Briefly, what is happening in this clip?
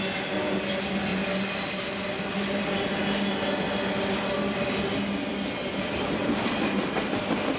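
Loaded autorack freight cars rolling past: a steady rumble and clatter of steel wheels on the rails, with high-pitched wheel squeals that come and go.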